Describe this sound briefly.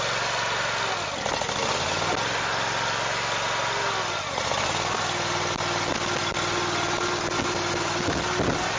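Small gasoline engine of a 115 Platypus mobile home mover running steadily.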